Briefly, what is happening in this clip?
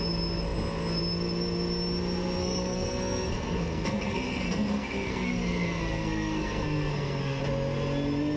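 Porsche 911 GT3 Cup race car's naturally aspirated flat-six engine at racing speed, heard from inside the cockpit.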